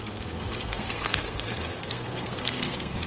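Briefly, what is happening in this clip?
Thin plastic wrapper of an onigiri crinkling as it is pulled open by hand, in irregular crackly rustles with a few sharper crackles.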